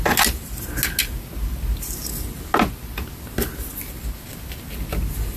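A few faint, short clicks and light taps of small tools and metal parts being handled on a bench, the two sharpest about half a second in and about two and a half seconds in.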